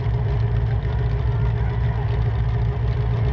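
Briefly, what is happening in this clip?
Demolition derby car's engine idling steadily and loudly through open upright header pipes, with no mufflers.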